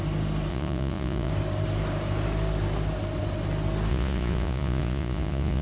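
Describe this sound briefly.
Motorboat engine running steadily under way, with wind and water hiss over it.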